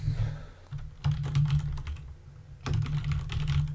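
Typing on a computer keyboard: two runs of keystrokes, each about a second long.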